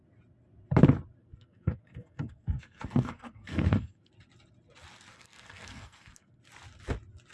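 Plastic packaging being handled: clear plastic bags and poly mailers rustling and crinkling in short bursts, with a longer stretch of crinkling after about five seconds. A sharp thump about a second in is the loudest sound.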